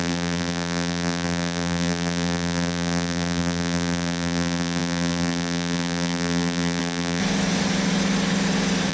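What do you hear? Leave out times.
TimberKing 2520 band sawmill running steadily as it saws hardwood logs into boards: a constant engine hum with several steady low tones over a dense hiss.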